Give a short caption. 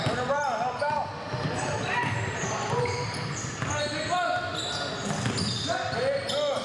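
Many voices talking and calling out in an echoing gymnasium, with a basketball bouncing on the hardwood court.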